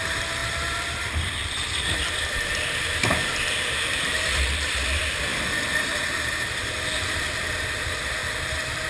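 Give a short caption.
Onboard sound of a go-kart running hard around an indoor track.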